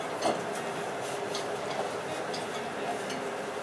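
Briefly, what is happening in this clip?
Steady ramen-shop background noise with a low hum, broken by a few brief clinks of tableware.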